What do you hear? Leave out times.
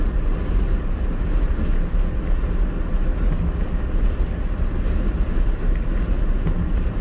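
Steady low drone of a car driving at highway speed, heard from inside the cabin: tyre and road noise with engine hum, unchanging throughout.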